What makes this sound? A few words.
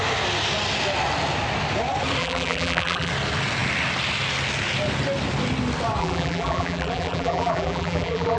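airplane engine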